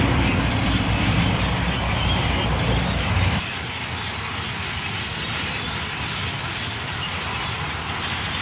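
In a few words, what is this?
bird flock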